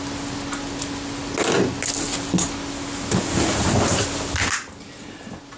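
A run of sharp clicks and light clinks, about seven, from small hard parts and tools being handled and set down on a workbench. The first is the loudest. A steady low hum runs underneath and cuts off about four and a half seconds in.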